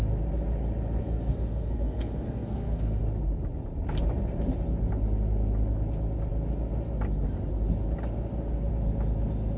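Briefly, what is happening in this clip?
Car engine and road rumble heard from inside the cabin while driving slowly.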